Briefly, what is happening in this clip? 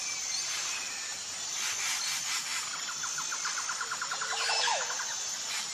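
Outdoor rural background with birds calling, several short rapid trills, over a steady high-pitched whine and a background hiss.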